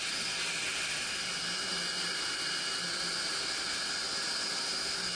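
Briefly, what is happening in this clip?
Steady rushing hiss of dental suction drawing off the plume while a diode laser cuts gum tissue, with a thin high steady tone that comes and goes.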